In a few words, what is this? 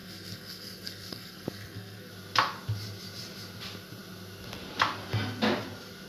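rolling pin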